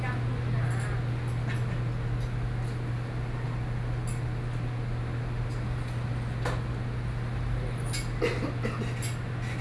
Beitou, Taipei - At the restaurant
At the restaurant entrance, Ordering, Traffic Noise, Binaural recordings, Sony PCM D50 + Soundman OKM II